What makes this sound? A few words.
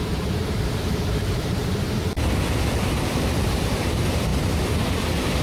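waterfall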